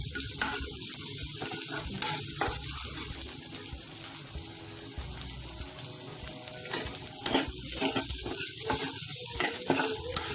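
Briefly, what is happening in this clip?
Sliced onions with curry leaves and ginger-garlic paste sizzling in hot oil in a kadhai, stirred with a slotted steel spatula that scrapes and taps against the pan in frequent short clicks. This is the sauté stage of a Maharashtrian tadka, frying the onion until it turns pink.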